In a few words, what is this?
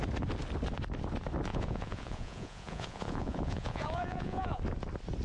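wind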